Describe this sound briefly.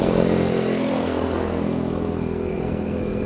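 Motorcycle engine running under way with wind and road noise.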